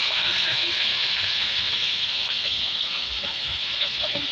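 Tilapia deep-frying in hot oil in a wok: a steady hissing sizzle with scattered faint crackles.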